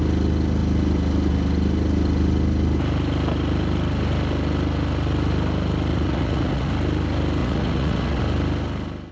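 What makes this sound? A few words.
outboard motor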